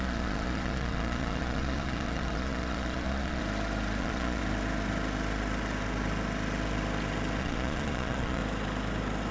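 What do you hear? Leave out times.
Outboard motor running steadily at constant speed over a hiss of water and wind.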